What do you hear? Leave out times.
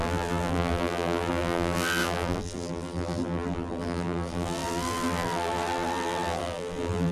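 A 5-inch FPV racing quadcopter's brushless motors (T-Motor F40 III 2306 2750KV) whining over heavy propeller and wind noise on the onboard camera's microphone, the pitch sliding up and down with the throttle as it manoeuvres.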